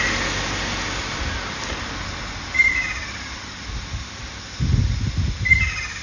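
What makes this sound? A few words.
kingfisher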